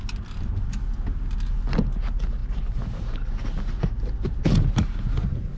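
Honda Ridgeline's V6 idling with a low steady rumble heard inside the cab, broken by several clunks and knocks from the driver's door being opened and the camera being handled, the loudest a cluster about four and a half seconds in.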